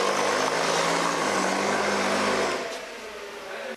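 Loud, steady running noise of a motor-driven machine: a low hum under a broad hiss, dipping slightly in pitch, then easing off about two and a half seconds in and stopping.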